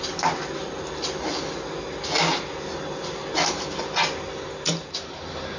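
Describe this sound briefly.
Knife cutting and scraping a small sankara fish on a wooden cutting board: about six irregular strokes, some sharp taps of the blade on the board and some short scrapes, over a faint steady hum.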